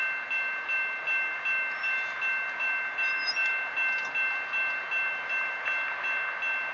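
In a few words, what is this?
train horn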